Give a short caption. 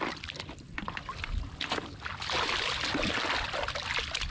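Shallow rice-field water splashing and sloshing as someone wades and grabs for fish by hand.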